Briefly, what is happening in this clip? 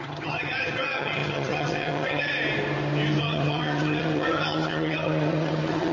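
Super stock diesel pulling truck's engine running under load.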